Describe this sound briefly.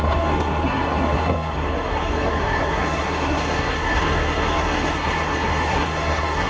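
Wrecker's engine idling steadily, with a few sharp knocks as straps are put on the towed truck's tyres on the wheel lift.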